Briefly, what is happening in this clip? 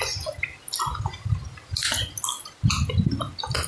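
A person eating fish curry with his fingers: chewing with wet mouth clicks and squelches as the fish is picked off its bones. The sounds come in short, irregular bouts with brief pauses between.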